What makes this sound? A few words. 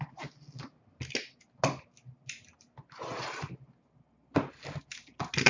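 card pack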